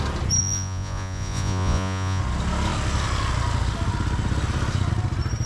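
A motorbike engine idling close by, a steady low rumble. The sound drops out for a moment near the end.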